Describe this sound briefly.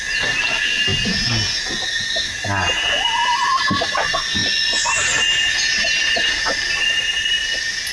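Bamboo poles knocking and clattering now and then as a rafter frame is handled and fitted, over a steady high-pitched drone of forest insects.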